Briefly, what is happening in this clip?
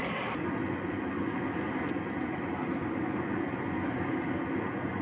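Steady roar of the solder-pot furnace's gas burner, which heats the copper hand irons.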